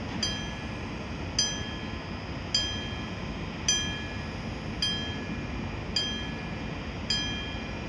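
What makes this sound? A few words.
bell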